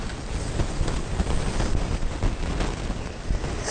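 Rustling and crackling noise with irregular low bumps, the sound of a handheld camera's microphone being moved and handled.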